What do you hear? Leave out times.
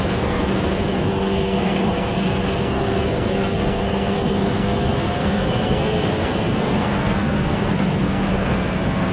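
Yamaha Banshee's twin-cylinder two-stroke engine running at steady speed under way, with wind noise on the microphone.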